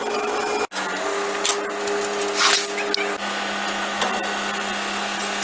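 A steady mechanical hum under a hiss, with a few short bursts of louder hissing. The sound breaks off abruptly about half a second in and again near the end, then carries on.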